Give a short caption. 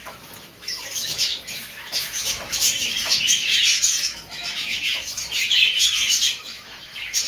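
Lovebirds chattering in shrill, high chirps that come in bursts, with wings fluttering as they hop between perches.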